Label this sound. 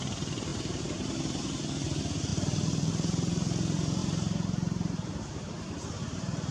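motor vehicle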